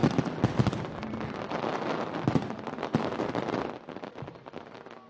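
Fireworks display: dense crackling and popping from many shells bursting at once, with sharp bangs among them. It dies away about three and a half seconds in.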